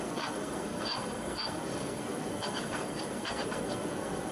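Medium-nib metal fountain pen writing on notebook paper: short scratchy nib strokes, several in quick succession, with brief pauses between letters.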